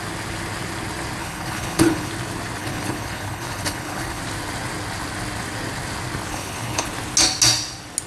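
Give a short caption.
Whole freshwater shrimp frying in a pan, a steady sizzle and bubble as they cook in the liquid they give off.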